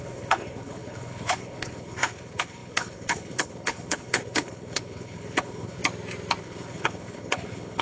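Sharp, short knocks, irregular at about two to three a second, like hammering, over the steady hum of an idling engine.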